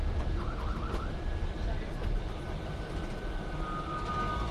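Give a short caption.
Ambulance siren heard from inside the cab over a steady engine and road rumble.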